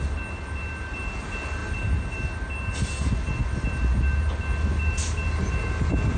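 Railroad grade-crossing warning bell ringing in a steady, rapid dinging as the crossing gates rise, stopping near the end once the gates are up. Two short hisses come about three and five seconds in, and cars rumble over the crossing near the end.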